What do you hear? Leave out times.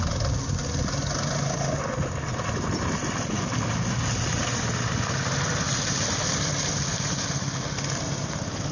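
Homemade go-kart's Honda 160 cc single-cylinder four-stroke engine running. Its pitch rises and falls over and over as the kart is driven and slid around the field.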